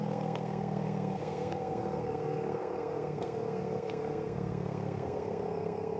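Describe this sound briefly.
Small parallel-twin sport bike engine running under way. Its pitch shifts and drifts slowly as the throttle changes.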